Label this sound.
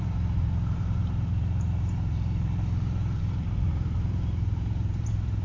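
engine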